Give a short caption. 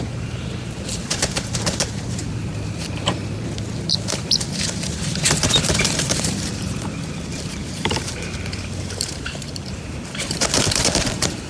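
Backyard chickens clucking.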